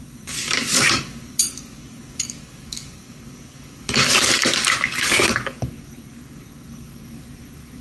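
Breakfast being plated on a ceramic plate: a few light, sharp clicks and clinks of a spoon and food pieces on the plate, and two crackling rustles, the second louder and lasting over a second about four seconds in.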